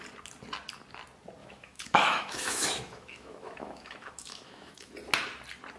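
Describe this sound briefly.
Wooden chopsticks clicking and scraping against a porcelain rice bowl as rice and braised pig's trotter are shovelled in, with close-up sounds of eating and chewing. The sounds come in irregular clicks and short bursts.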